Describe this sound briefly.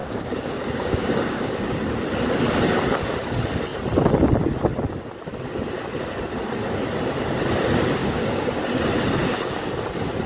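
A four-car Class 150 diesel multiple unit passing on the sea-wall line, just pulling away from a station.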